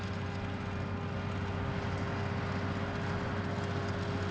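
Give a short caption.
Vredo self-propelled slurry injector running steadily as it crosses grassland, its engine giving a low, even hum.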